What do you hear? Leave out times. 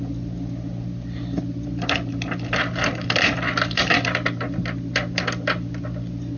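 Clear plastic sticker sheets being handled.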